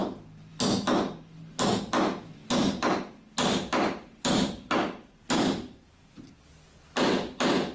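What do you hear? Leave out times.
A hammer striking the top of a steel rod, driving it into the centre hole of a thick laminated plywood wheel: about fifteen sharp blows, mostly in quick pairs.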